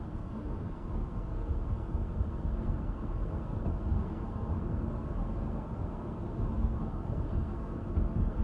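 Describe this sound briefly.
Steady low rumble of road and tyre noise with the car's engine, heard from inside the cabin while cruising at about 30 mph.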